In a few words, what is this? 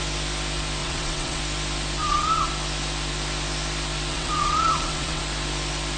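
bird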